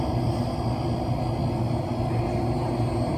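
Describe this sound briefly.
Steady low mechanical hum and rumble with several constant tones and a faint high whine, unchanging throughout: the background drone of an indoor swimming pool hall.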